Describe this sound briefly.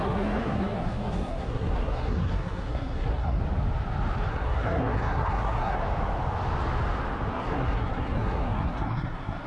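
Wind rumbling on a GoPro microphone while riding a bicycle.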